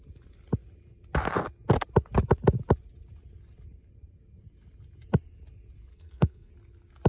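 Scattered sharp knocks and clicks over a low steady hum. About one and a half seconds in there is a brief scrape and a quick run of knocks, then single knocks near the end, as someone moves around and climbs off the tractor.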